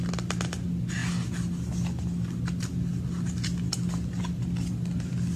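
A hardcover picture book's pages being turned and handled: soft paper rustling about a second in and scattered light clicks, over a steady low hum.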